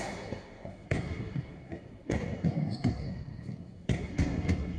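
Basketball bouncing on the wooden floor of a large sports hall, each bounce echoing: single bounces a second or two apart, then quick dribbling near the end.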